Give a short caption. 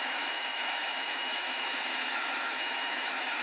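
Hougen HMD130 magnetic drill's motor running under load while its annular cutter bores through steel tube, a steady high whine with cutting noise.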